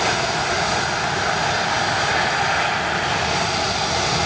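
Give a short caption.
Air ambulance helicopter's turbine engines running on the helipad with a steady whine and rush.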